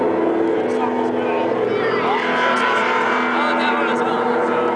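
A live rock band's sustained droning sound through the stage PA: held tones that stay level without a beat, with crowd voices underneath.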